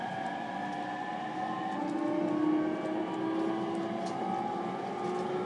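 E231-series electric train's VVVF inverter and traction motors whining, heard from inside the motor car: several tones slowly rise in pitch together as the train gathers speed.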